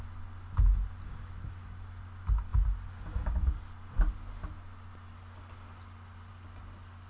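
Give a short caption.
Typing on a computer keyboard.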